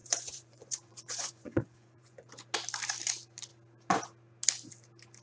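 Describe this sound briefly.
Packaging of a hockey card box being opened by hand, with repeated irregular crinkling and tearing rustles.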